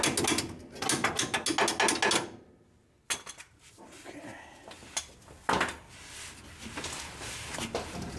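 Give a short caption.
A ratchet wrench clicking in runs as nuts are tightened down on a truck's front leaf spring mounting bolts, with clinks of metal on metal.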